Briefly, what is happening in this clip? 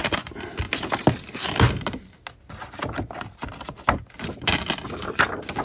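Hands handling a plastic Blu-ray keep case and its paper artwork sleeve: rustling, sliding and scattered plastic clicks and knocks.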